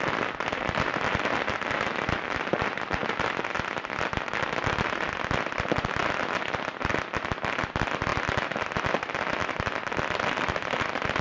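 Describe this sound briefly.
Many firecrackers going off at once in a dense, unbroken crackle of countless small pops, steady and loud with no pause, mixed with the bangs of fireworks.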